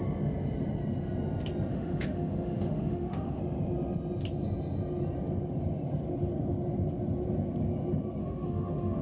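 Ride noise inside a Gautrain carriage, a Bombardier Electrostar electric train: a steady low rumble of the wheels on the rails with an even hum, and a few faint clicks above it.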